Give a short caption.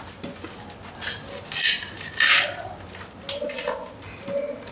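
A blade cutting away the bottom of a black plastic nursery pot to free the root ball: scattered short scraping, snipping strokes, irregular and faint.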